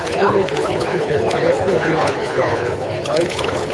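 Chatter of several people talking at once, overlapping voices with no single clear speaker, and a few faint sharp clicks.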